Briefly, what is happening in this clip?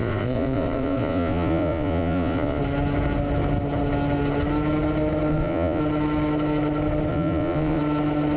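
Motor of a radio-controlled model airplane running in flight, heard from a camera carried on the plane.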